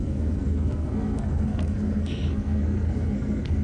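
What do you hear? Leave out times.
Young kitten purring: a steady low rumble.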